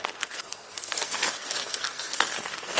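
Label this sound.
plastic wrap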